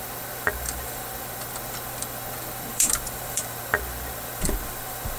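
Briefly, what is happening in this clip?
Scattered small clicks and taps of hand tools and component leads on a tube radio's metal chassis during capacitor replacement.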